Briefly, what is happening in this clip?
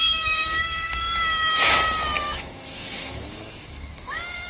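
Cat meowing.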